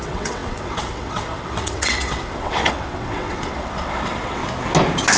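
Airsoft gunfire: scattered faint clicks, then two loud sharp snaps about a third of a second apart near the end.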